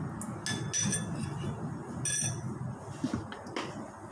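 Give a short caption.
Metal spoon clinking against a ceramic bowl of sauce.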